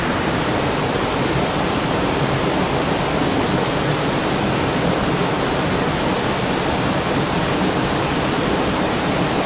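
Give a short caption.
Small mountain-creek waterfall and cascades rushing steadily.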